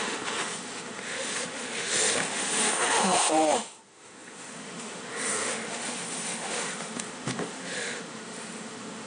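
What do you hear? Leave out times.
A man blowing his nose hard into a tissue.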